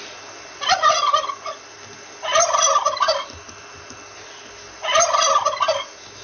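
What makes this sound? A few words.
turkey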